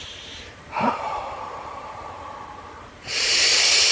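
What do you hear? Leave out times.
A man taking slow, deep breaths to calm himself.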